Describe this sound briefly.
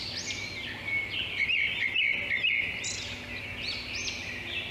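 Birds chirping.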